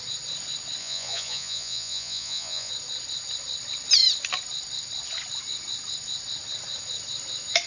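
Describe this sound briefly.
A steady insect chorus: a continuous high-pitched buzz with a fast, pulsing trill just below it. A few brief chirps and sharp clicks come through now and then.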